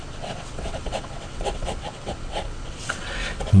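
Fine-tip pen writing on paper: faint, quick scratching strokes as words are written out. A man's voice starts just before the end.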